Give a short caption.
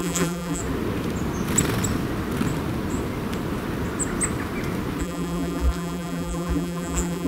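Small songbirds giving short, high, thin call notes now and then, over a faint steady outdoor background, with a few light clicks and taps scattered through.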